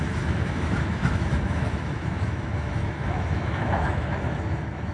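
Freight train wagons rolling away down the line, a steady rumble slowly fading as the tail of the train recedes.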